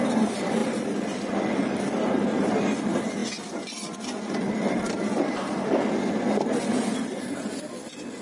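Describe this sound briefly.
Dishes and cutlery clinking over a steady restaurant background noise.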